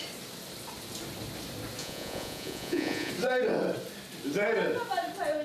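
Shower spray running steadily, with raised voices breaking in over it from about three seconds in.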